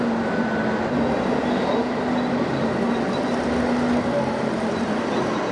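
Steady mechanical running noise of radio-controlled model vehicles, with a faint whine that comes and goes.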